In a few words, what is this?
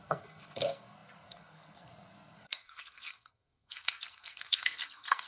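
spoon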